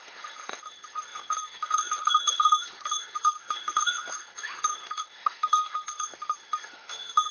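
Small metal bell on a running hunting dog's collar, jingling rapidly and unevenly with each stride, loudest about two and a half seconds in.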